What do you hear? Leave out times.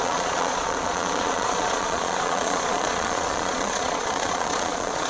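Helicopter turbine and rotor noise as the helicopter passes overhead and climbs away: a steady whine and rush over a low throb.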